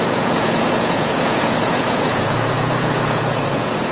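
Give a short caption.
Sentinel tractor's engine idling steadily, heard close up at the open engine bay.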